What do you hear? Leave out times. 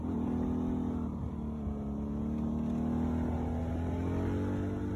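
Honda Magna VF750C's V4 engine running under way, its pitch rising and falling several times as the throttle is opened and eased off, over a steady rumble of road and wind noise.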